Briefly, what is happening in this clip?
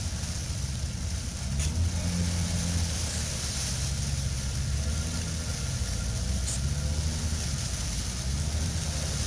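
Off-road vehicle engines revving hard in deep mud, the pitch climbing and falling over and over.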